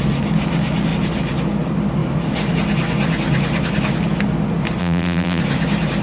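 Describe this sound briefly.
A small plastic model-kit part rubbed rapidly back and forth over a foam sanding block: a steady, fast scratching, over a steady low hum.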